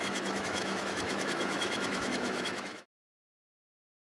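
A steady mechanical whirring rattle with a fast, even ticking over a low hum, cut off abruptly about three seconds in.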